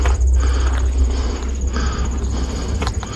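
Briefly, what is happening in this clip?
Insects chirping steadily in a high, rapidly pulsing trill, over a low rumble, with a few soft knocks or steps.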